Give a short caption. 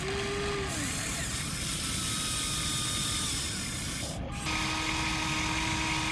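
Huina 1593 RC excavator's small electric motors and gearboxes whining as it works its boom and bucket, several whining tones rising, holding and falling as the motors start and stop.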